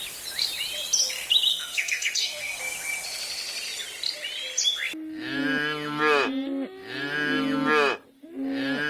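Small birds chirping over a steady hiss, then calves mooing: about four drawn-out deep moos, one after another, some overlapping, starting about four and a half seconds in.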